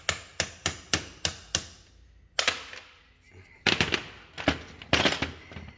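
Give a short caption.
Hammer blows driving a ball bearing out of a 1948 Holden FX differential housing.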